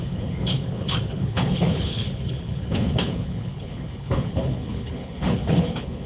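Train wheels clattering over points and rail joints: a dozen or so irregular clacks and knocks over the steady rumble of the running train, with a thin, steady high whine above.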